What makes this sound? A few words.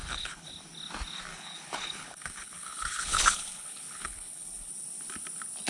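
insect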